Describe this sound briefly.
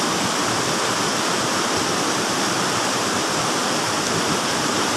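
Whitewater cascading over boulders in a small stream waterfall: a steady, loud rush of water.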